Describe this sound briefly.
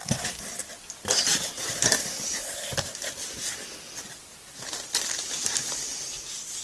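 Cardboard shipping box being unpacked by hand: a paper sheet and plastic wrapping rustling and crinkling, with irregular light taps and knocks from the box flaps.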